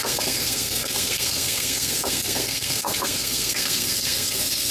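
Hot oil sizzling steadily in a frying pan, with scattered crackles, as mashed-potato-flake-coated vegan chick'n cutlets shallow-fry.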